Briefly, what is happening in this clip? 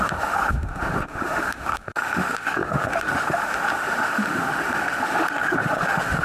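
Muffled underwater water noise with gurgling, picked up by a submerged camera, with a few sharp clicks scattered through it.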